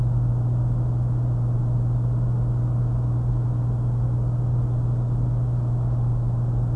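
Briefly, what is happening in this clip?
Toyota FJ Cruiser's 4.0-litre V6 and road noise heard from inside the cabin while cruising, the engine holding a steady drone.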